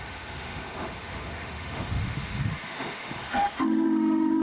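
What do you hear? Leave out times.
Moving train: running rumble and hiss with repeated knocks from the wheels.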